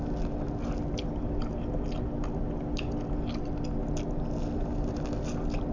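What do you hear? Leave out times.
Person biting and chewing corn kernels off the cob: scattered small wet clicks and crunches over a steady low hum.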